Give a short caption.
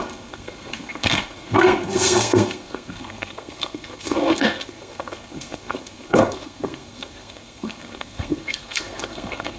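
Close-up eating sounds of seafood.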